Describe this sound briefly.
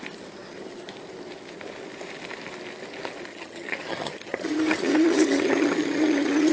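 Electric scooter tyres rolling over a gravel track with small crackles and clicks.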